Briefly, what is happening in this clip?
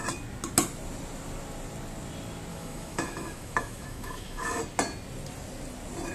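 Metal serving spoon scooping rice out of an enamelled pot into a metal serving bowl: a few sharp clinks of metal on metal.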